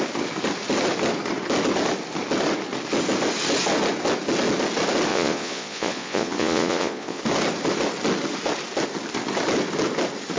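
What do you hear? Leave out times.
Aerial fireworks going off in a continuous rapid barrage of bangs and crackles, loud throughout.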